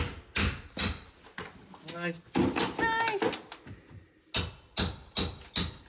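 Tool striking lath and plaster, sharp knocks coming roughly every half second as the old wall and ceiling lining is knocked off. Two short, high, wavering squeals come in the middle.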